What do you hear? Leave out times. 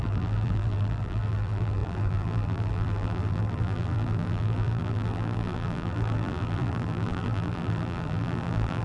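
Honda CBR1000RR (SC77) inline-four engine running at a steady city cruising speed, with wind and road noise on a helmet-mounted microphone.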